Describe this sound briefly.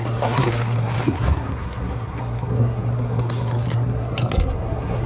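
Shallow river water running over cobbles, with a hooked sea-run cutthroat trout splashing and thrashing at the surface in short bursts as it is played in. A steady low hum runs underneath.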